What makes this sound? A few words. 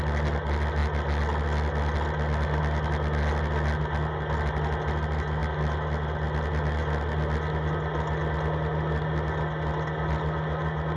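ATV engine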